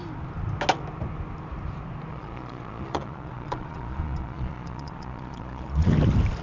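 Boat motor running with a steady low hum, under a few sharp clicks and a brief loud rush near the end.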